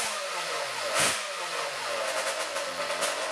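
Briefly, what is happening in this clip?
Home-built 487cc two-stroke engine on a Yamaha RZ350 case running flat out on a flywheel dyno.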